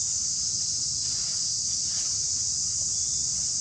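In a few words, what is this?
insects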